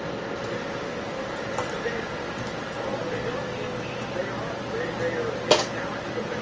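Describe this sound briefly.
Computer mouse clicks.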